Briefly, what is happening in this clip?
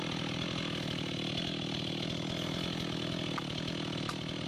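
Stihl MS 362 two-stroke chainsaw running at full throttle while cutting wood.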